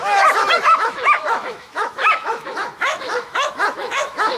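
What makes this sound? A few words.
dog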